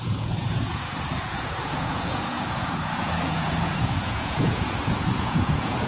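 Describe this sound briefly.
Road and engine noise of a moving car.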